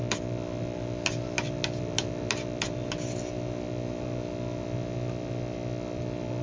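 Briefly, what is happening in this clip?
Metal spoon clinking and scraping against a ceramic plate while scooping rice.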